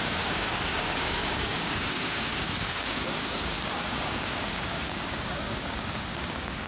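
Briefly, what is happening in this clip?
Steady rain falling on wet city streets, mixed with the hiss of car tyres on the wet road.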